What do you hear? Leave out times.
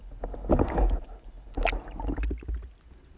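Water sloshing and gurgling around an underwater camera housing, with a steady low rumble.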